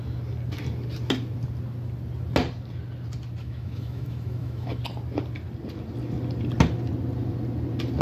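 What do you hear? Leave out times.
Close-miked mouth sounds of someone eating: biting and chewing food from a steak and vegetable foil pack.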